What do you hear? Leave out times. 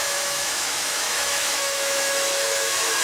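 Power tool cutting, with a grinding hiss and a motor pitch that sags and recovers again and again under load.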